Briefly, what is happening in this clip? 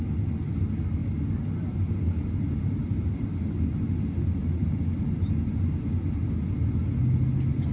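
Steady low rumble inside an airliner's cabin as it taxis to the gate after landing, engines running at low power.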